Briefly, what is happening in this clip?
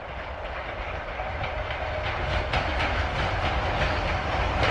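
Passenger train behind an EP1M electric locomotive approaching and passing close by.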